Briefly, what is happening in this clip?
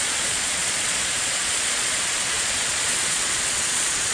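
Large waterfall pouring down a rock face and crashing onto boulders at its base, a loud, steady rushing roar.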